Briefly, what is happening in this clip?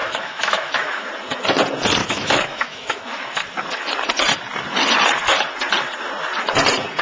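Skateboards on a concrete driveway: wheels rolling with a rushing noise, broken by many sharp clacks of boards striking the concrete and ramps.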